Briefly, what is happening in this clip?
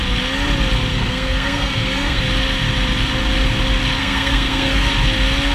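Yamaha SX Viper snowmobile's 700 triple two-stroke engine running at a steady cruising speed, its pitch wavering slightly with the throttle, under constant wind noise.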